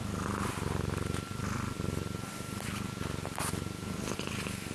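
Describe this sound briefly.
Domestic cat purring faintly and steadily, the low rumble swelling and fading in a slow rhythm.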